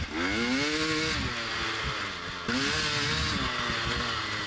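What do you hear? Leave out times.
2014 KTM 250 XC-W two-stroke dirt bike engine being ridden, revving up and falling back again and again as the throttle is worked.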